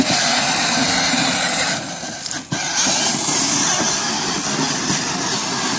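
Children's battery-powered ride-on motorcycle driving across grass: a steady mechanical whir and rolling noise that dips briefly about two seconds in.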